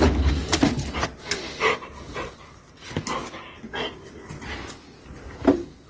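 Doberman pinscher panting and moving about close to the microphone, with a few short, sharp knocks. The loudest comes about half a second in, and another comes near the end.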